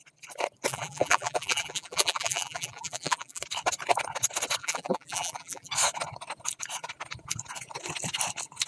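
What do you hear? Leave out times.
Close-miked ASMR eating sounds: wet chewing, lip smacks and squelches of rice and mutton curry mixed and eaten by hand, a dense run of small clicks throughout.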